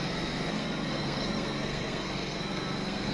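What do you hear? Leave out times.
Spin-dryer tub of a Bruhm twin-tub washing machine running smoothly: a steady hum with a faint high whine, the sign that the clothes in it are evenly arranged and balanced.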